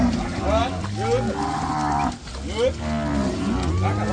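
A herd of Nelore cattle mooing, many calls overlapping and following one another without a break.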